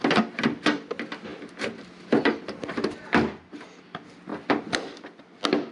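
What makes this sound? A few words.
car fender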